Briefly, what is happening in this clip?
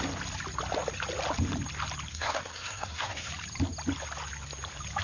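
Shallow muddy water sloshing and splashing irregularly as hands work through it, over a steady low hum.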